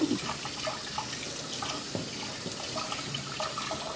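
Kitchen tap running as a knife is rinsed under it, a steady hiss of water with a few light knocks and clinks.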